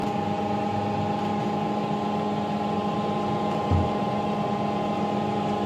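Steady electrical mains hum from the transformer-fed carbon arc lamp rig running under load, several steady tones over a faint hiss. A single soft low bump about four seconds in.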